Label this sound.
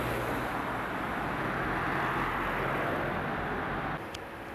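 traffic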